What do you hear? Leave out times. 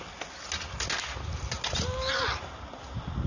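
Skateboard wheels rolling on concrete, with repeated sharp clacks of the board's tail and deck hitting the ground.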